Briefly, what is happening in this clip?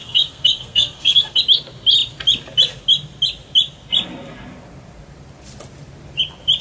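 Ducklings peeping.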